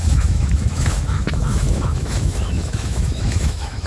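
A bird dog panting close by, over a steady low rumble of wind on the microphone.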